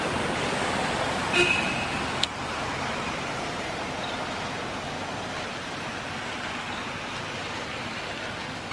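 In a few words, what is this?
traffic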